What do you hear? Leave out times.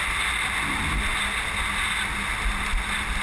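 Wind and road noise over a bicycle-mounted camera's microphone while riding through city traffic, a steady rushing hiss.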